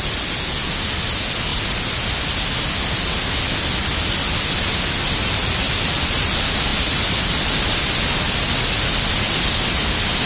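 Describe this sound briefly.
Wall of static noise closing out a recorded track: a loud, even hiss that slowly grows louder.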